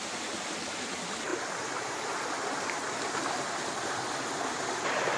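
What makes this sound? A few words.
stream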